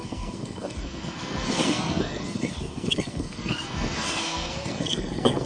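Road traffic outdoors: vehicles passing by, their noise swelling and fading twice, with a few short high chirps over it.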